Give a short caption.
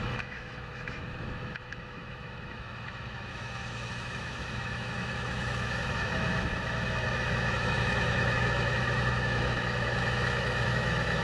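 John Deere 7230R tractor's six-cylinder diesel engine running steadily under load while pulling a seed drill.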